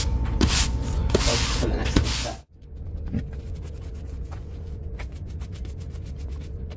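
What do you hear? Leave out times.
Stiff-bristled push broom sweeping sand across block paving to fill the joints.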